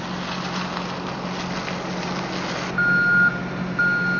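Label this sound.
reversing alarm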